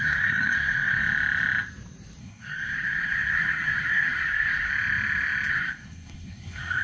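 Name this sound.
frog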